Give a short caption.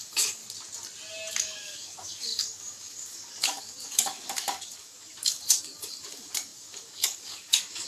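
Close-up eating sounds of rice and curry eaten by hand: a steady run of sharp, wet mouth clicks and smacks from chewing. Bird calls come in now and then in the background.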